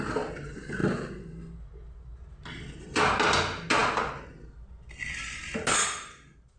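Kitchen handling at a gas stove: a rustle and clatter at the start, then a quick run of sharp clicks from a hand-held gas lighter at the burner under the kadhai about two and a half seconds in. Near the end comes a single sharp knock as it is set down.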